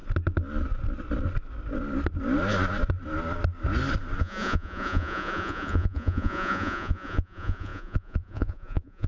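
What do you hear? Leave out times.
Dirt bike engine revving up and down with the throttle while riding a rough, muddy snow trail, with short knocks and rattles.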